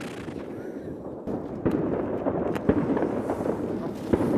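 Ground fireworks in the snow: a fountain's hiss cuts off at the start, and then, about two seconds in, a run of scattered sharp cracks and crackling begins.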